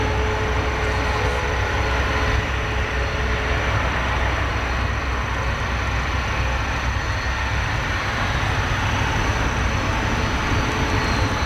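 Boeing 737-800's twin CFM56-7B turbofan engines running at low thrust as the jet taxis and turns on the runway: a steady jet whine over a deep, continuous rumble.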